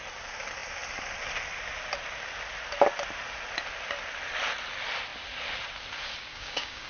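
Diced ham and peas sizzling steadily in a hot wok over charcoal, with a few light clicks and scrapes as chopped omelette is tipped in and stirred with a metal spatula.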